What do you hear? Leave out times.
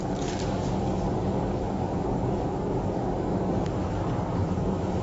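Steady low road and tyre noise heard inside the cabin of a Porsche Taycan electric car cruising along a country road.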